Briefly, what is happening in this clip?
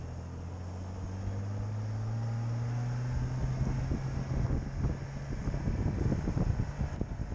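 Vehicle engine accelerating.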